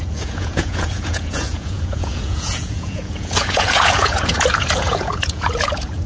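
Lake water splashing and sloshing in and around a landing net that holds a freshly netted carp, as the net is handled in the margin. The splashing is heaviest about three and a half seconds in and dies down near the end.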